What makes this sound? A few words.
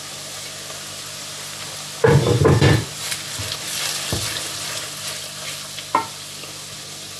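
frying pan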